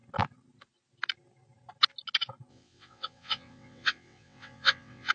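About a dozen irregular sharp taps and scratches from a Eurasian blue tit moving about inside a wooden nest box, its claws and beak on the wood and nesting material, over a faint low hum.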